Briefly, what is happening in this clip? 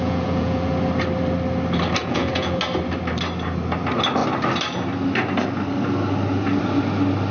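Komatsu PC210LC-8 hydraulic excavator's six-cylinder diesel running steadily under hydraulic load as the boom and bucket work, with a thin steady whine for much of the time. Several sharp metallic knocks and clanks come from the steel bucket and its linkage.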